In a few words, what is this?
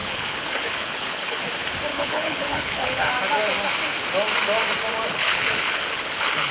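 voices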